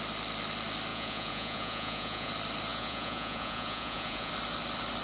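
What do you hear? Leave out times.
3D-printed single-cylinder piston pump driven by a 550-size DC motor, running steadily with a high whine as it pumps water.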